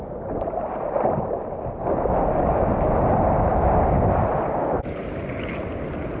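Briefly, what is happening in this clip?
Seawater sloshing and splashing close to a helmet-mounted GoPro's microphone, with wind noise on the microphone.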